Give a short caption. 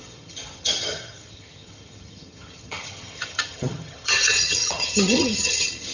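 Kitchenware clattering: a ceramic mug, a metal pot and a spoon knocked and set down on a counter.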